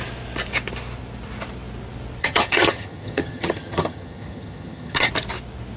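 A few short rustles and clicks of paper and planner supplies being handled, in small clusters near the middle and again near the end, over a low steady room background.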